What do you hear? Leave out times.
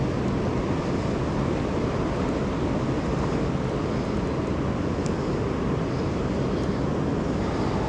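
Steady rush of fast river current, mixed with wind noise on the microphone, an even noise with no distinct events.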